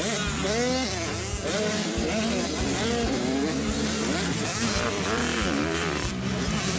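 Several motocross bikes racing, their engines revving up and dropping again and again as the riders accelerate out of corners and shift, several engines overlapping.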